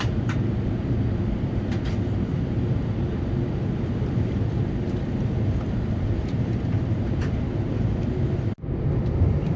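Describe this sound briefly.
Steady low rumble inside the cabin of an Airbus A319 taxiing, from its jet engines at taxi power and the airframe rolling over the taxiway.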